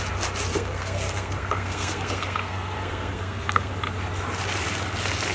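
Knife cutting raw liver on a plastic bag, with scattered soft clicks of the blade and crinkling of the plastic over a steady low hum.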